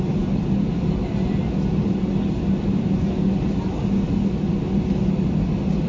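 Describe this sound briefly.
Steady cabin noise inside an Airbus A320-200, a constant low hum from its CFM engines running evenly as the aircraft waits before the takeoff roll, with a faint click or two.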